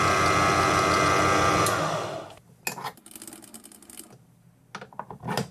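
Proxxon PD 250/e mini lathe running with a steady motor whine, then switched off a little over one and a half seconds in, its pitch falling as it spins down. A few light clicks and metal taps follow as the tool holder is changed.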